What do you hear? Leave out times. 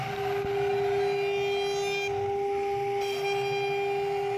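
Omni 1325 CNC router's spindle running with a steady, high whine while the bit cuts a pattern of shallow round pockets into a wooden board, with the rasp of the cut over it.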